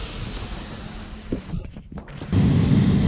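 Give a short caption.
Regional passenger train at a station platform, running with a loud low rumble.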